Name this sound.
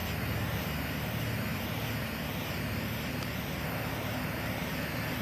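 butane torch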